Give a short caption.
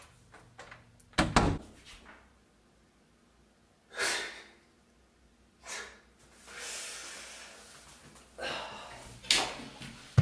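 Door sounds in a small room.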